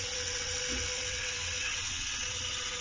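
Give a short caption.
Tiny electric motor and gearing of an H0f narrow-gauge model locomotive running along the track.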